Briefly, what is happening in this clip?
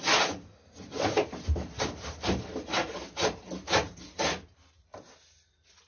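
Hand plane shaving the edge of a wooden garboard plank to a bevel: repeated strokes of the blade cutting wood, in quick runs broken by short pauses.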